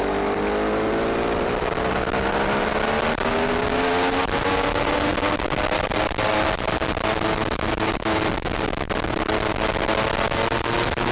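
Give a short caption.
Small gas engine of a motorized bicycle running while riding, its pitch climbing and dropping several times as it speeds up and eases off, over steady wind and road noise. It is geared with a 40-tooth rear sprocket and revs really high.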